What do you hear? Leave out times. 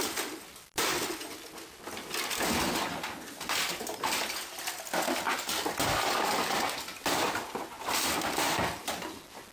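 A plastic fax machine being smashed with a bat.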